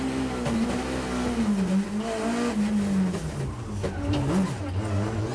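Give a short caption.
BMW E30 M3's four-cylinder engine, heard inside the cabin, run hard near 8,000 rpm at full throttle.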